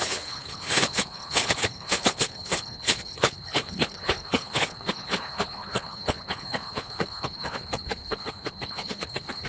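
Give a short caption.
Mercury 'light' strobe firework going off: a short hiss.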